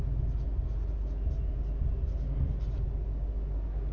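Marker pen writing on a whiteboard: a series of short, faint strokes over a low steady hum.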